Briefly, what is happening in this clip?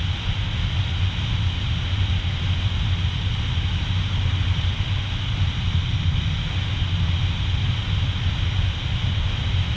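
Motorcycle riding on the road: steady wind rush over the rider-mounted camera's microphone with the engine's low drone underneath.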